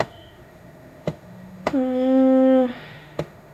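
A woman's brief closed-mouth hum on one steady pitch, about a second long, in the middle of the stretch, with a few soft clicks scattered before and after it.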